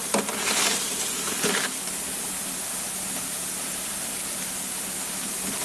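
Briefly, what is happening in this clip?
A small engine-driven water pump runs steadily, feeding a highbanker.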